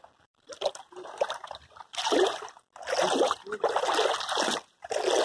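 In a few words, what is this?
footsteps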